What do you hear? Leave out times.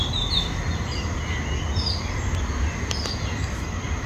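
Outdoor ambience.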